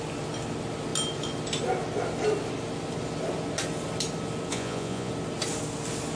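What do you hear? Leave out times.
Chopsticks and metal tongs tapping and scraping against a round tabletop grill pan as grilling vegetables are turned: a dozen or so short, scattered clicks over a steady hum.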